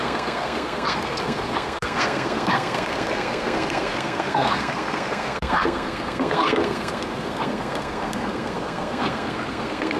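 Steady rush of a flowing stream, with several brief splashes and sloshes of water as a hand stirs eggs in a pan of water.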